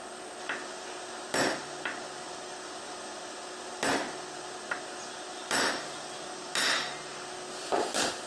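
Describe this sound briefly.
Claw hammer tapping a small pin into a part held in a bench vise: about a dozen sharp metallic taps at uneven spacing, some in quick pairs, with lighter taps between the harder blows.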